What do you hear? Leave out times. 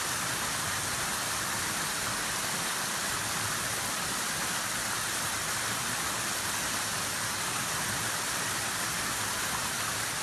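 Fast-flowing river water rushing, a steady even wash.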